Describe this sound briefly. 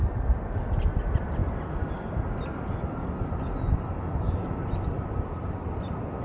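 Distant jet airliner engines with a low rumble and a faint high whine that sags slightly in pitch. Small birds chirp briefly several times.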